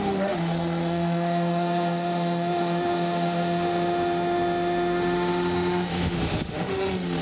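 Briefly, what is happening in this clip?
Race car engine heard on board an open-cockpit Lotus Seven-style racer, running hard.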